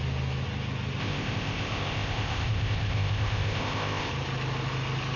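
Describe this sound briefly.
Lancia Fulvia 1401 Group 4-tuned narrow-angle V4 idling steadily when warm.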